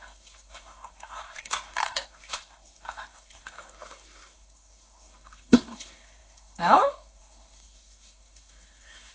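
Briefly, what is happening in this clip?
Soft squishing of wet yarn and small clicks and taps as a plastic cup pours dye into it and presses it down in a stainless steel pot.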